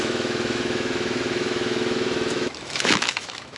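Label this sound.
pump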